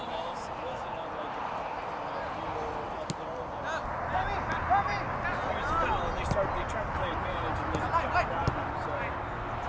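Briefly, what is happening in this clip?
Outdoor youth soccer match: a steady murmur of spectators' voices.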